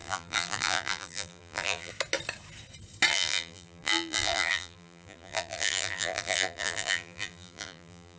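Steel spoon scraping and clinking inside a stainless steel mixer-grinder jar as coarsely ground moong dal is knocked out onto a plate. Irregular clusters of clinks and scrapes, with one brief ringing clink about four seconds in.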